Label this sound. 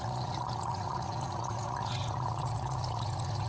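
aquarium water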